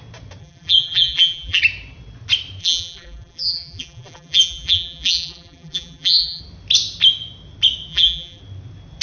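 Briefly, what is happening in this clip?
Kolibri ninja (konin) sunbird chirping.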